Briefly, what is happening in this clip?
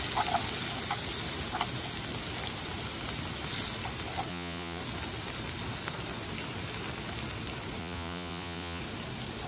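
Rushing stream water.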